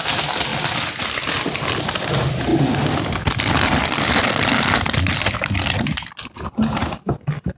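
Clear plastic packaging bag crinkling and rustling as it is handled, dense for about six seconds, then thinning to a few scattered crinkles near the end.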